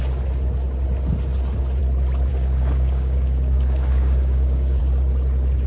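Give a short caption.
Boat engine running steadily with a constant low drone, over the light splash of small bay waves lapping.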